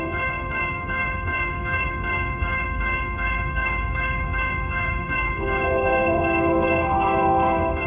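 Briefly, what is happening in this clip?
A railroad crossing bell rings steadily while an approaching freight locomotive sounds its horn in a series of long blasts.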